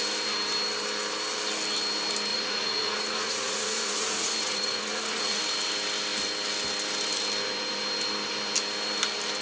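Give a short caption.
Vacuum cleaner running steadily through a hose and nozzle tool, with a constant motor whine, as it sucks up loose dirt, hair and grit from a shag rug, the debris crunching and rattling up the hose.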